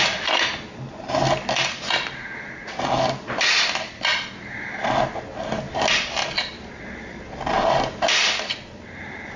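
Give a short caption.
Kitchen knife slicing a cucumber into rounds on a cutting board: sharp knocks of the blade striking the board in short runs.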